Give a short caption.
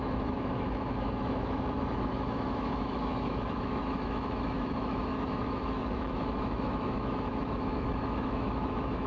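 Cummins N14 inline-six diesel engine of an International Eagle semi truck running steadily under way, heard from inside the cab.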